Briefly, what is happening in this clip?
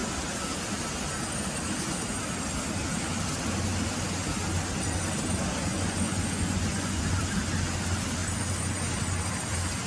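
Industrial sawmill band saw running and cutting through a wooden slab.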